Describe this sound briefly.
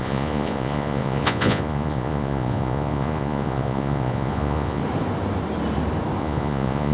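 Steady low rumble of a motor vehicle's engine.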